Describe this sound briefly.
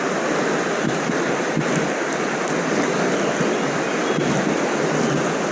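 Steady rushing of a fast-flowing river, an even hiss of moving water, with a few soft knocks from handling the rod and reel.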